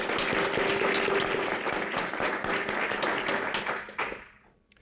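An audience applauding, many hands clapping together; the applause dies away about four seconds in.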